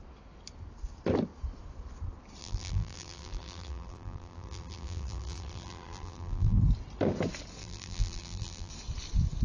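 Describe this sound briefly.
Potato plants being pulled up by hand from a straw-mulched raised bed: rustling of haulms and straw.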